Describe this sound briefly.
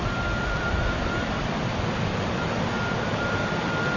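Steady rushing outdoor noise, with a faint thin high tone that comes and goes several times.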